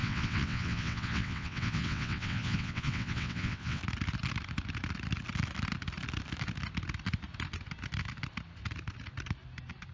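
Many 140-shot firework candle barrages firing together: a dense, near-continuous rattle of shots launching and bursting. It thins to scattered single shots and fades near the end as the candles burn out.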